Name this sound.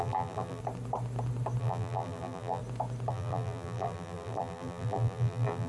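clicks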